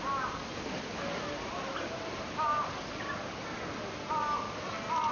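Animal calls: short, arched calls repeated in runs of two or three, about half a second apart, over a low murmur of voices.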